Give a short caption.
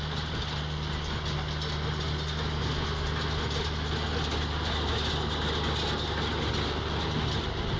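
Freeman self-propelled hay baler at work.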